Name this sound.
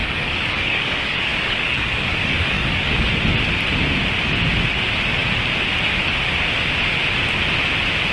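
rain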